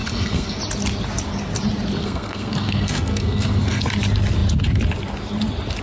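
Two cats eating wet food and kibble from plastic trays: small wet chewing and crunching clicks, over a low hum that comes and goes. A soft low bump is heard about two-thirds of the way through.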